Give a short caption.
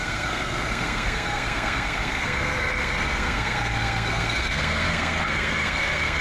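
Forklift engine running while the forklift carries a bin of grapes.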